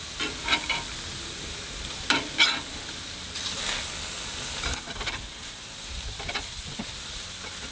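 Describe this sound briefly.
Beef-and-pork burger patties sizzling on a hot kettle-grill grate.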